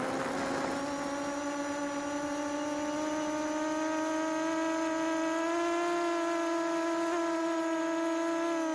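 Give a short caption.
FPV mini quadcopter's motors and propellers whining steadily.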